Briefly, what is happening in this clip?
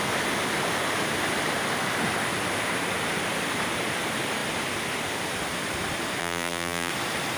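Waterfall cascading over rock slabs, a steady rushing of white water.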